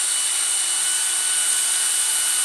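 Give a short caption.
LG CordZero A9 cordless stick vacuum running in turbo mode.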